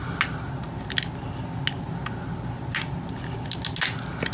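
Small plastic doll-accessory packaging being pulled and worked apart by hand: scattered sharp clicks and crinkles, with several in quick succession about four seconds in.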